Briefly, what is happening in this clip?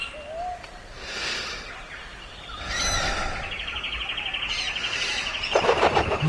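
Mixed birdsong: many birds chirping and whistling.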